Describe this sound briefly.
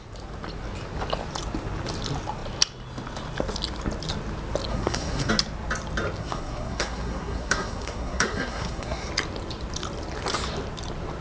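Eating by hand from steel plates: fingers mixing rice and fish curry make wet squishing and scattered clicks against the metal, with chewing.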